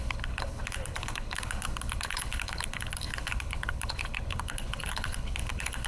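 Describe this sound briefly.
Continuous typing on a stock Keychron Q10, a fully aluminum, gasket-mounted Alice-layout mechanical keyboard with OSA-profile keycaps and tactile switches, taken to be Gateron Browns. The keystrokes come as a dense, fast clatter.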